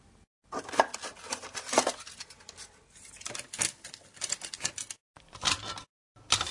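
Sound-designed handling noises: a run of close clicks, rattles and rustles as a wooden box and a metal film reel are handled and the reel is fitted onto a projector. They come in several bursts cut off abruptly by moments of dead silence.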